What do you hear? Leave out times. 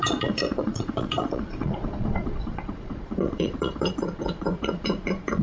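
Oil poured through a funnel into a glass bottle.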